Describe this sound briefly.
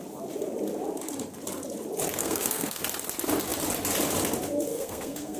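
A large flock of domestic pigeons cooing together in a dense, unbroken chorus.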